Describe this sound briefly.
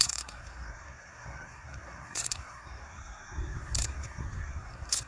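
Socket ratchet clicking in short bursts, about seven in all, as the compression tester's connector is tightened into a cylinder of the 1.8 TDCi diesel engine.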